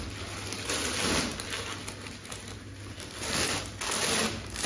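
Plastic packaging on packed dress suits crinkling and rustling as the packets are handled, in several short rustles: at the start, about a second in, and again over the last second and a half.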